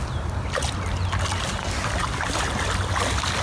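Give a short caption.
A hooked largemouth bass splashing and thrashing at the pond surface while it is played on the rod, with scattered short splashes and water sloshing over a steady low rumble.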